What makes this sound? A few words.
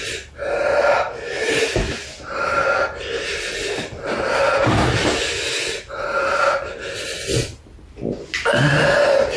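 breathing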